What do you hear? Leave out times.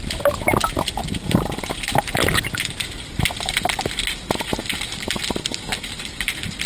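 Underwater ambience with scattered clicks and knocks.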